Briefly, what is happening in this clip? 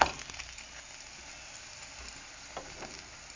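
Paratha frying in oil in a nonstick pan, a steady sizzle.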